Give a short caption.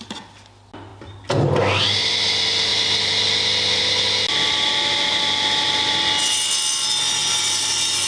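Table saw ripping a wooden knife-handle blank.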